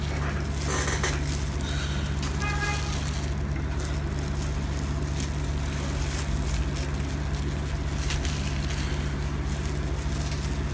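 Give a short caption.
Steady low hum under faint, soft handling sounds of gloved fingers laying banana slices onto chocolate-spread bread on a wooden board.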